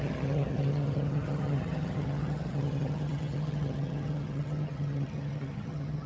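Engine of a road vehicle running, a steady low hum that slowly fades as the vehicle moves away.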